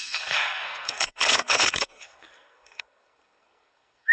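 A suppressed 6mm BR rifle shot whose report rolls away over about a second. It is followed by a quick run of metallic clicks as the bolt is worked to chamber the next round. Near the end comes one short, high squeal.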